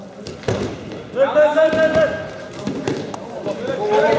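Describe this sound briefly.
Wrestlers' bodies thudding on the mat.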